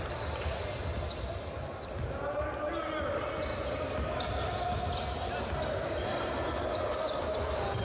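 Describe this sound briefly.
Basketball game sounds in a gymnasium: a ball bouncing on the hardwood court, sneakers squeaking in short chirps, and voices from players and spectators, all echoing in the large hall.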